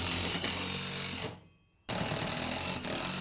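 Cordless power driver running a self-tapping screw through the galvanized steel E-track rail into a wall stud, loud, in two runs of about a second and a half each with a short pause between.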